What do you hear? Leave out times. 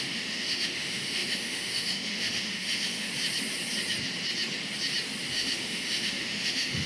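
Night chorus of crickets chirping steadily in dense, rapid pulses.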